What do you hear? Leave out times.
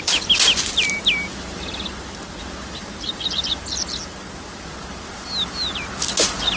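Songbirds chirping and trilling, with a few sharp clicks.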